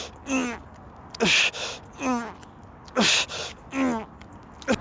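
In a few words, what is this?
breathing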